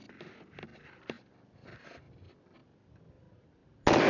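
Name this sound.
rifle shot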